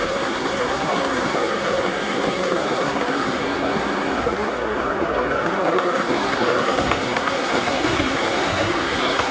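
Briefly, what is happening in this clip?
Ridable miniature railway work train running steadily along its track: the locomotive and wheels on the rails.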